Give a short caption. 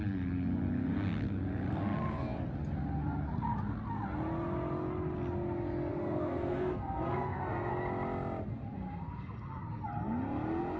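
Nissan VH45 4.5-litre V8 in an S13 coupe drifting.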